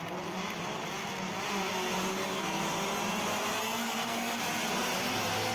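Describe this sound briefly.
Race car engines running hard on a circuit.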